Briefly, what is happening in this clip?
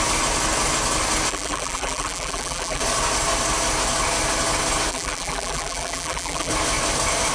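1942 Ford truck engine running steadily just after being started, with a mechanical clatter over the hum.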